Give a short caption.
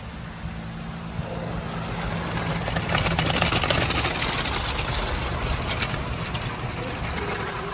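Automatic tunnel car wash heard from inside the car: a steady low rumble of the wash machinery.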